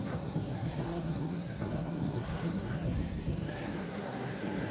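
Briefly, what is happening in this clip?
Steady mechanical hum of workshop machinery, a constant low tone under a noisy wash.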